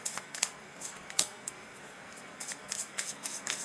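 A deck of oracle cards being shuffled by hand: light, quick card slaps and clicks in uneven clusters.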